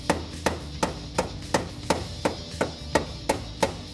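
Hammer striking the sheet-steel lip of a new floor cross brace in a steady run of sharp blows, about three a second, knocking raised edges flat against the floor pan so the welds will penetrate.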